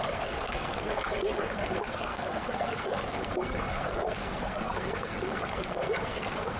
復村圳, Ln., Dizheng St. - The sound of water streams
The sound of water streams, Birds sound
Sony PCM D50